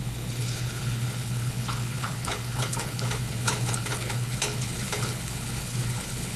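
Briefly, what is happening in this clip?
Shredded potato latkes frying in oil in a stainless steel skillet.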